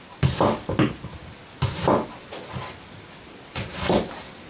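Chef's knife slicing through a raw potato onto a wooden cutting board: three cuts about one and a half to two seconds apart, each a short crunch ending in a knock of the blade on the board, the last one the loudest.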